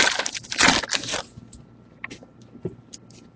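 Baseball card pack wrapper being torn open: two loud crinkling rips in the first second and a half, then a few faint ticks as the cards are handled.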